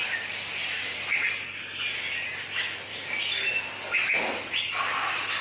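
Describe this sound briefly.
Many red-whiskered bulbuls chirping and calling busily, short calls overlapping throughout, over the steady hiss of a garden hose spray nozzle that cuts out briefly a few times.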